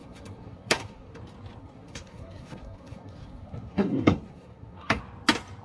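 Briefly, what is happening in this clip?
Hammer blows struck on a tool set against a burned computer's steel case, freeing the power supply at its heat-melted latch.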